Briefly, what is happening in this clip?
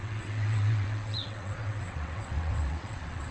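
Backyard ambience.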